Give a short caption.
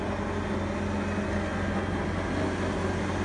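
MCR800 rotary snow-removal rail vehicle coming closer and passing by: a steady low engine drone under the noisy rush of its rotary blower throwing snow clear of the track.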